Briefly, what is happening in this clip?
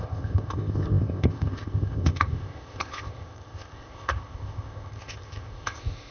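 A metal spoon tossing a wet salad in a stainless steel mixing bowl, with irregular light clinks and scrapes of spoon on bowl. A steady low rumble runs underneath.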